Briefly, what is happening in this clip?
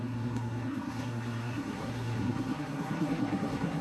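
Steady low rumble of a portable stove burner heating a pot of boiling corn.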